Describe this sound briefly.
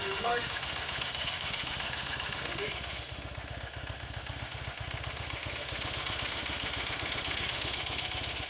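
A freshly rebuilt BSA A65 650 cc parallel-twin engine idling steadily while warm.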